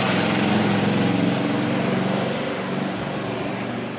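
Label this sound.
vehicle engine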